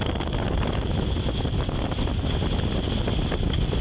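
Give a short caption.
Wind buffeting the microphone on a sailboat underway in choppy water: a steady, rough low rushing noise.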